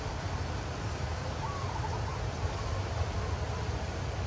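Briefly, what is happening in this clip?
Steady outdoor background noise with a low rumble, typical of wind on the microphone.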